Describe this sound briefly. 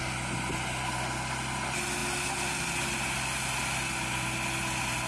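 Diesel engines of a backhoe loader and tractor running steadily at work.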